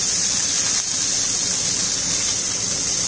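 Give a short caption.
Green chillies and curry leaves sizzling in hot oil in a frying pan, a steady loud hiss.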